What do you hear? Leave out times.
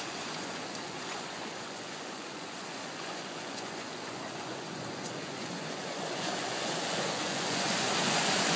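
Ocean surf washing over a rocky shore.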